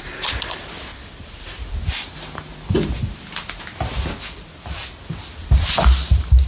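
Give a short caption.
Sparse small knocks and rustles in a small room.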